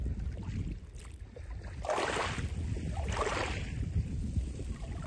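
Small waves washing in over a shingle beach of rounded pebbles: two surges of water, about two seconds in and again a second later, each swelling and fading. A low rumble of wind on the microphone runs underneath.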